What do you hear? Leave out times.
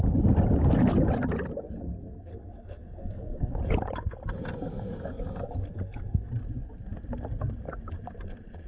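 Scuba regulator breathing underwater: irregular gurgling bursts of exhaled bubbles.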